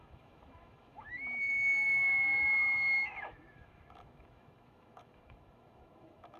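Bull elk bugling during the rut: one call that glides up into a high, steady whistle, held for about two seconds, then drops away.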